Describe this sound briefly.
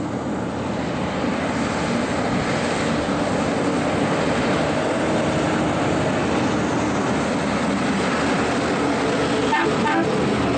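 Heavy diesel trucks on a hill climb.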